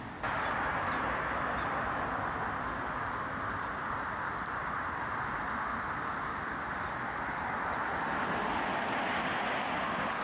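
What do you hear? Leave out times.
Road traffic noise beside a multi-lane road.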